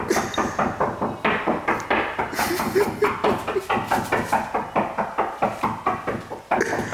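Rapid hand drumming: fast runs of knocks and slaps on hard surfaces, several strikes a second, keeping an even rhythm.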